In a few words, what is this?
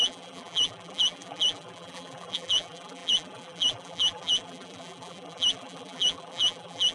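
duckling and kitten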